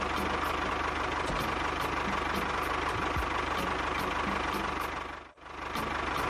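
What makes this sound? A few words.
tractor engine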